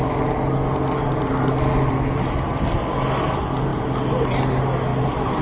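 Rope running fast through a handled rappel descender during a quick descent: a steady low hum over a rushing noise, with the hum stopping about four and a half seconds in.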